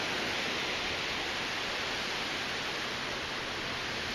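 Ocean surf breaking and washing up the sand, a steady hiss with no distinct wave crashes.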